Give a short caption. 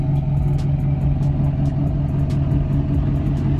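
Lifted diesel pickup engine idling: a steady, even low hum with scattered sharp ticks over it.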